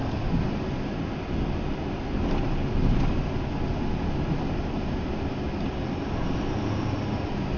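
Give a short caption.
Car driving slowly, heard from inside the cabin: engine running with road and tyre noise under a low, steady drone.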